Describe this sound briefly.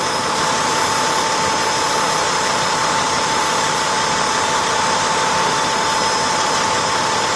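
Fire apparatus engines idling steadily at the scene: a constant, even engine noise with a steady mid-pitched hum running through it.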